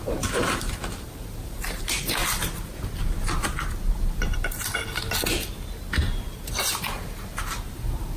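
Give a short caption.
Hands working soft modelling clay over a tray of slime: squeezing, peeling and pressing clay pieces, heard as irregular bursts of soft tearing and crackling with short pauses between them.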